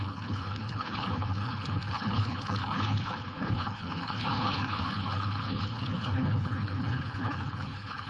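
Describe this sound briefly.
Sea water rushing and splashing against a kayak's hull and bow as it is paddled hard through choppy water, with irregular paddle-stroke splashes.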